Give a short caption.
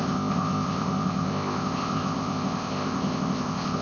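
Micro steam boiler running on low: its burner and blower run steadily while steam jets hiss out of the outlet pipe.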